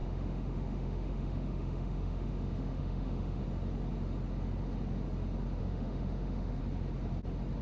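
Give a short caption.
Heavy diesel engine idling steadily, a low even running sound.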